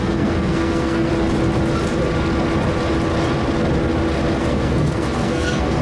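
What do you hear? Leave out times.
JR West 117 series electric train running, heard from inside the car: a steady hum from its MT54 resistance-controlled traction motors over the rumble of the wheels on the track.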